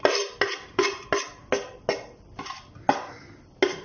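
Knife blade scraping chopped onion off a wooden cutting board into a glass dish: a string of sharp knocks and scrapes, about two or three a second.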